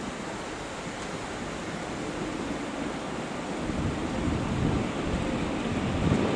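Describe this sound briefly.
Passenger train moving through the station.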